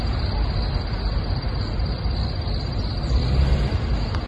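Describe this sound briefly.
Crickets trilling in one steady high note over a low outdoor rumble.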